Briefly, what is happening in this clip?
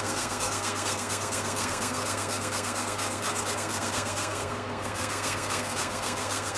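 Peeled Japanese mountain yam (yamaimo) being grated on a plastic grater: quick, regular back-and-forth rasping strokes.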